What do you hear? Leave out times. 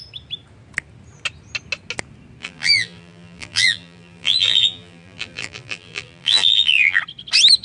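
Male cucak ijo (green leafbird) singing.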